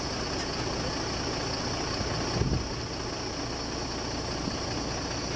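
Heavy vehicle engine idling steadily, as from the crane truck holding the suspended load.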